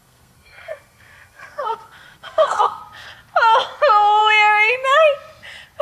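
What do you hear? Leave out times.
A woman's theatrical whimpering and wailing: a few short sobs.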